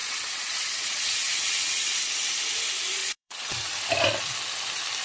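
Onion-tomato masala sizzling in hot mustard oil and a little water in an aluminium kadhai, stirred with a steel spatula: a steady frying hiss. It cuts out for an instant just after three seconds, then goes on, with a brief louder sound about a second later.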